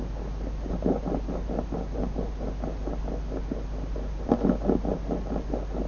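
A lens rocking on a hard surface, making a dense, uneven rattle of small clicks, several a second, with a louder cluster about four and a half seconds in. A steady low hum runs underneath.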